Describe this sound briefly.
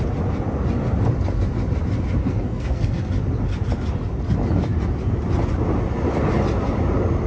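Keio Line commuter train running, heard from inside the carriage.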